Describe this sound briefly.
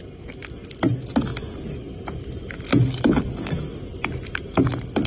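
A utensil stirring through a pot of chicken noodle soup while searching for the bay leaf.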